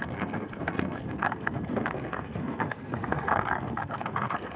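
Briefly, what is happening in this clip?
Wind buffeting the microphone of a phone carried on a walk, a steady rough rush with many small crackles and knocks throughout.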